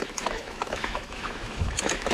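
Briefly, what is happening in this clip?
Scott Spark RC mountain bike ridden on a trail: tyres rolling over dirt and stones.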